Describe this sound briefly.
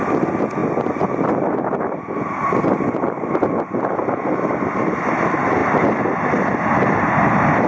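Loud, steady jet engine noise from a Boeing 767-200ER's twin General Electric CF6-80A turbofans during its landing rollout just after touchdown, with a faint whine slowly falling in pitch.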